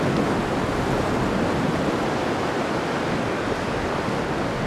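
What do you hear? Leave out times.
Ocean surf rushing and breaking in rough seas at an inlet, a steady roar of waves that swells louder a few times, with wind buffeting the microphone.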